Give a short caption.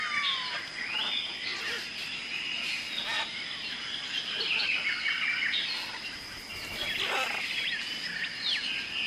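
Many birds chirping and calling: quick chirps and short falling whistles, over a steady high-pitched whine.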